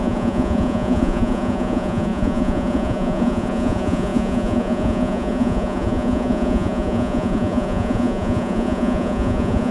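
A steady two-pitch hum over an even hiss, unchanging throughout; no bird calls stand out.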